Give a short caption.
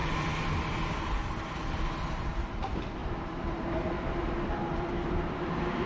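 Road traffic passing, heard from a moving e-bike, over a steady low rumble.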